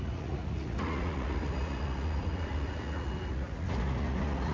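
City street traffic noise: a steady low rumble of cars. It changes abruptly about a second in and again near the end.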